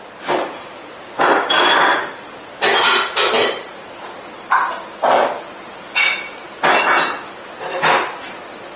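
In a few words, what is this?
clinking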